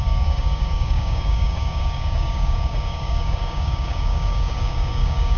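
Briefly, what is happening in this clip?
Dark horror ambience drone: a steady, deep rumble with faint, thin high tones held above it.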